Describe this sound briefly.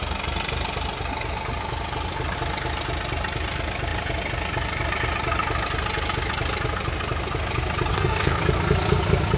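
Czech Railways class 749 diesel locomotive approaching and passing at speed with its train.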